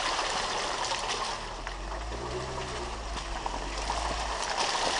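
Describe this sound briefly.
Jeep Rubicon's tyres rolling through wet mud and puddles, a steady splashing rush.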